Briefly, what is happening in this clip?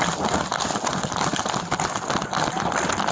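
Fast running footsteps of a police officer in a foot chase, heard through a chest-worn body camera that jolts with every stride, with clothing and gear rubbing against the microphone.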